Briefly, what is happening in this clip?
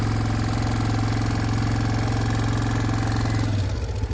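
Farm motorcycle's engine running at low speed while herding sheep, its note rising and falling several times as the throttle is opened and eased off.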